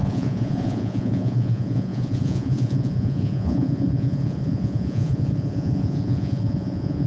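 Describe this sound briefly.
Tram running, heard from inside the passenger car: a steady rumble of the wheels on the rails with a low motor hum and a faint, high, steady whine, broken by a few light clicks.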